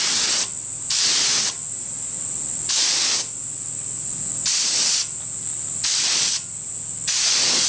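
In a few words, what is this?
spray gun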